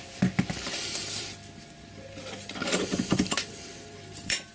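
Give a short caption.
Hammer blows on the punch of a Whale impact chain riveter, staking a solid rivet on a Tsubaki X-ring motorcycle chain.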